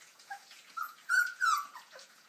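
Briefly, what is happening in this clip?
Cane Corso puppies whimpering and yelping.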